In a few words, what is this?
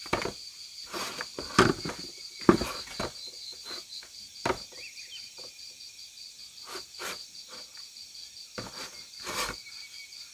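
insects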